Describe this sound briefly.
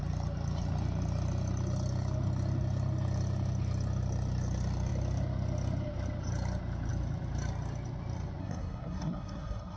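Heavy diesel engine running steadily at an even speed.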